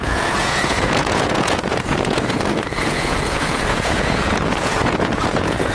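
Wooden roller coaster train running at speed along its wooden track: a dense rattling clatter of wheels on the track, with wind rushing over the microphone.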